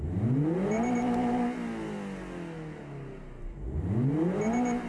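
Toyota GR86's 2.4-litre boxer flat-four engine revved twice. Each time the pitch rises quickly, holds briefly and falls back slowly toward idle.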